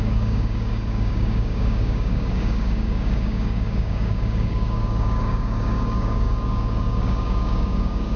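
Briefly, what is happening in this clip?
MerCruiser 5.7-litre V8 sterndrive running under way, the runabout moving at speed over choppy water.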